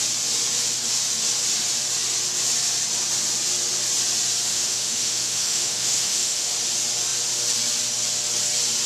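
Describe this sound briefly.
Tesla coil firing: its spark discharges give a steady, hissing electrical buzz, with a faint hum of steady tones beneath.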